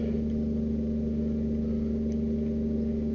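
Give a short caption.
A steady low hum made of several fixed tones, unchanging in pitch and level.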